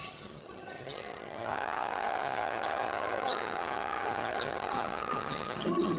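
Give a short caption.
Live basketball game sound in a large gym: a ball dribbling on the hardwood under crowd noise.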